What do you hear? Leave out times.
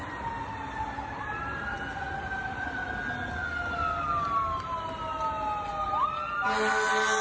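Ambulance siren on a slow wail, several overlapping tones rising and falling, over steady traffic noise.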